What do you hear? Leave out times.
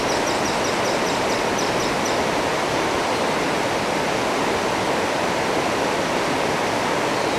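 River rapids rushing steadily over rocks, an even roar of white water.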